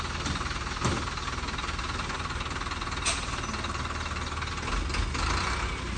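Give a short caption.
Thaco Forland dump truck's diesel engine running while the tipper bed lowers.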